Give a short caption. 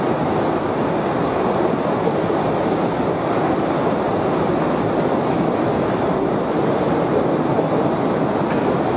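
Cave tourist train running along its narrow-gauge track, heard from aboard an open carriage: a steady, unbroken noise of wheels on rail.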